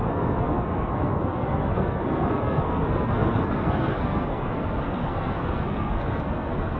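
Steady rushing wind noise on the microphone mixed with a low road and traffic rumble, as from a camera riding along on a bicycle.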